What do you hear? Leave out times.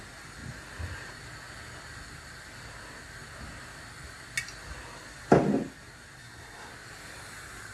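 Scattered sharp knocks and clunks of kitchen containers, lids and spice tubs being handled and set down on a countertop.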